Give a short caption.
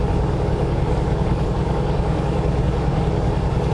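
Semi truck's diesel engine and tyre and road noise heard inside the cab, a steady drone while cruising at highway speed.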